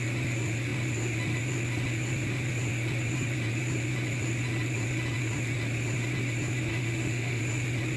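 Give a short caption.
Longer Ray 5 10 W diode laser engraver running through an engraving job, giving a steady, even machine hum with a thin high whine above it.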